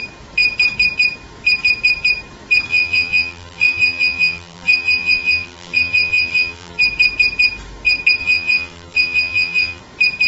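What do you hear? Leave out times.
DJI Inspire 1 remote controller beeping steadily while its firmware installs.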